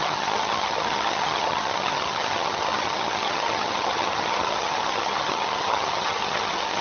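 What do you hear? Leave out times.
Steady rushing noise of running water.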